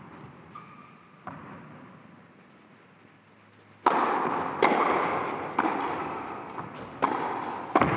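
Tennis rally in a large indoor hall: a run of sharp racket-on-ball hits, roughly one a second, each ringing in the hall, beginning about three and a half seconds in after a few faint ball knocks.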